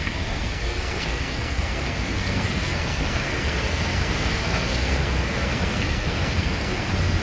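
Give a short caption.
Heavy articulated truck moving slowly off, its diesel engine a low steady rumble under a constant hiss of street noise.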